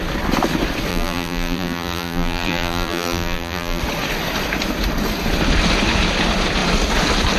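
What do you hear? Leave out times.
Wind buffeting a mountain-biker's camera microphone while riding, with small knocks and rattles from the bike over rough ground.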